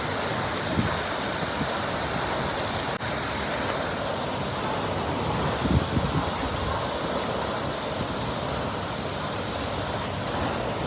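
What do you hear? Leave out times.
Heavy rain falling steadily, with runoff pouring off the edge of a corrugated metal roof onto the flooded lane below.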